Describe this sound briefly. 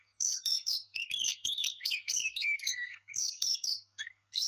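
Oriental magpie-robin (kacer) singing a long, varied run of whistled and chattering phrases.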